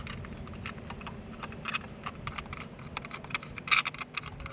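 Irregular small clicks and rattles of a surveying tribrach being handled and seated on a tripod head, with a sharper knock about four seconds in, over a steady low rumble.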